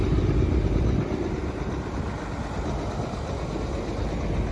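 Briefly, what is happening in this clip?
GMC C7500 truck's Duramax diesel engine idling steadily.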